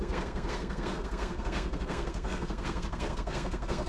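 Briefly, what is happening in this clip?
A 107-year-old steam rotary snowplough at work, its rapid, evenly spaced steam exhaust beats over a rushing of thrown snow. Both grow steadily louder as it approaches.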